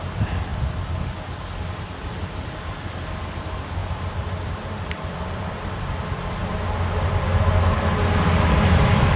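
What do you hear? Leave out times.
Road traffic noise: a steady low rumble of vehicles on a nearby road.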